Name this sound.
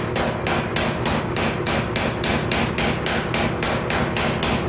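power hammer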